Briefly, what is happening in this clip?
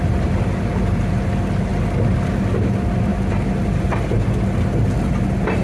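Moving express train heard from an open coach doorway: a steady rumble of wheels on track.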